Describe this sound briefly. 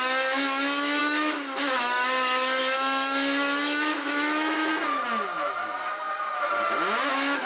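Toyota AE86 Corolla's four-cylinder engine heard from inside the cabin while drifting, revs rising and falling again and again as the throttle is blipped and the gears change.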